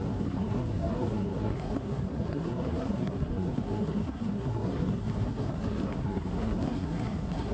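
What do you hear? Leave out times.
DJI Phantom 2 quadcopter's four electric motors and propellers heard from the onboard camera, a steady whine of several tones over a rush of air as the drone hovers. The pitches waver slightly as the motors correct.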